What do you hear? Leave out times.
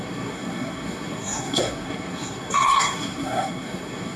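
Puppies whimpering and yipping.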